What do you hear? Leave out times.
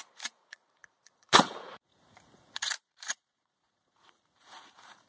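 Mossberg 12-gauge pump-action shotgun firing 1.75-inch mini shells: six shots.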